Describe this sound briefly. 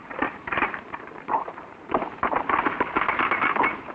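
Rapid metallic clicks and clacks from several bipod-mounted general-purpose machine guns being handled at once, their working parts cocked and snapped by hand.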